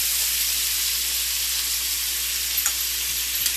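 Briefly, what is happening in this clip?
Marinated chicken and vegetable kabobs sizzling on the hot plates of a George Foreman contact grill, a steady hiss.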